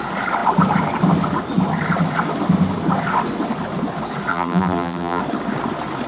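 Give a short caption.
Water sloshing and splashing in a beaver pool, an uneven ongoing wash of sound.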